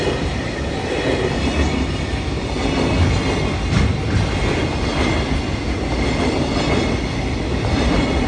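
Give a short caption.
Long freight train of container wagons rolling past.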